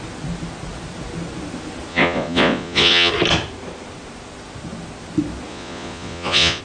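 Handling sounds of fly-tying tools and materials at the vise: a short run of rustles and scrapes about one and a half to three seconds in, then a single sharp click near the end.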